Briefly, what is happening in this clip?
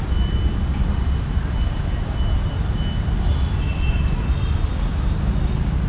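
Birds chirping in short, high calls on and off over a steady low rumble.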